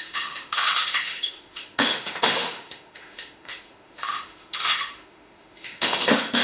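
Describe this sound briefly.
Hard plastic toy pieces clattering and clinking as they are gathered up off the floor and dropped into a plastic storage bin, in irregular clusters of knocks with short pauses between them.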